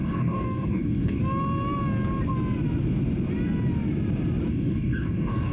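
Steady roar of an airliner cabin on descent, with a baby crying over it in four drawn-out wails about two seconds apart.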